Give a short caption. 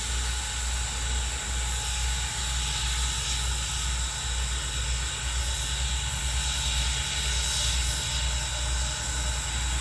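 Norfolk & Western 475, a 4-8-0 steam locomotive, standing with a steady hiss of steam over a low regular pulsing.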